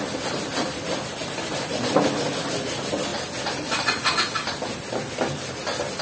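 A white cloth wiping a whiteboard clean, rubbing across the board in short, irregular strokes.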